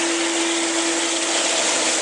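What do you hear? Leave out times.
Airbus A350-941's Rolls-Royce Trent XWB jet engines running at low taxi power: a steady rushing hiss with one constant low hum tone.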